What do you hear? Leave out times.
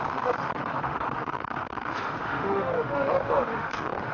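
Steady road and engine noise of a moving car heard from inside the cabin.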